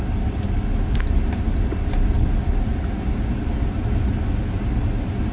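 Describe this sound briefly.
Steady low rumble of a vehicle's engine and tyres heard from inside the cab while driving, with a few faint brief rattles.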